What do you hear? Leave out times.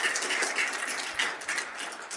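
Audience applauding.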